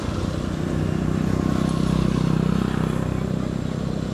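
A motor vehicle passing by on the road, its engine hum building to a peak about halfway through and then fading away.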